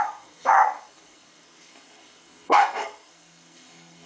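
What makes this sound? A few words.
dog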